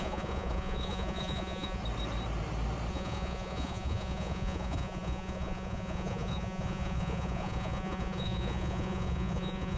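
Diesel engines of heavy earthmoving machinery running steadily under work, with a low hum that grows a little louder about seven and a half to nine and a half seconds in. Short faint high squeaks come about a second or two in.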